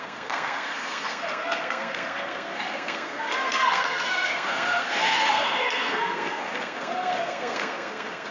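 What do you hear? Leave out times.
Ice hockey play in a rink.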